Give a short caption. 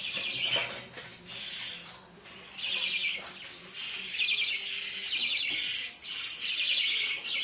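Budgerigars calling.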